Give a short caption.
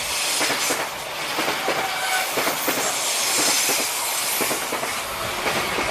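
JR Freight EF65 electric locomotive and its container freight train passing on a curve.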